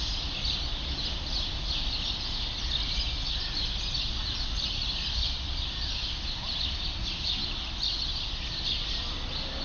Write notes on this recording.
not so near to the cage with several owls, but close enough to hear sad voices of caged birds